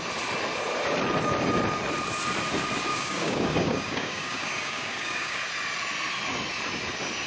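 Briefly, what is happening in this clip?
Jet airliner's engines passing close by: a loud whine with several high tones over a rumbling roar.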